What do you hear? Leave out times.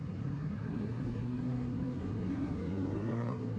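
Honda Grom's small single-cylinder four-stroke engine heard from the rider's seat while riding slowly in heavy traffic.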